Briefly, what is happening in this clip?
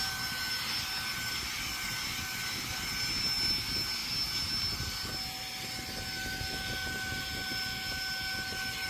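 Saker 3-in-1 cordless handheld mini vacuum cleaner running, a steady motor whine over a rush of sucked air.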